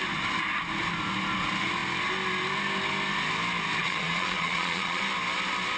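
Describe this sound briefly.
Dirt late model race car's V8 engine running hard at racing speed, filling the sound on the car.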